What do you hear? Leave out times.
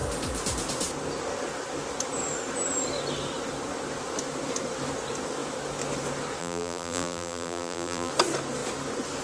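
A honeybee colony buzzing steadily around an opened Warré hive.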